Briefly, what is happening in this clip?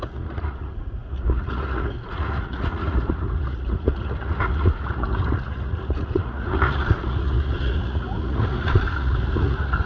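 Wind buffeting the camera microphone with a steady low rumble, over the splash of kayak paddle blades dipping and pulling through choppy lake water and small waves lapping the hull.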